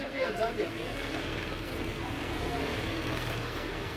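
Shop ambience: faint background voices in the first second, then a steady low hum with an even background hiss.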